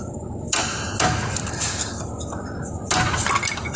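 Metal pry tool being tapped to knock a Proton Wira's driveshaft out of the gearbox: three sharp metallic strikes, the first about a second in and the next half a second later, the third near the end followed by a few lighter taps.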